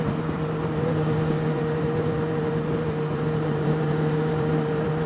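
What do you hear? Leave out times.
Yamaha XJ6's inline-four engine humming at a steady pitch while cruising, over a steady hiss.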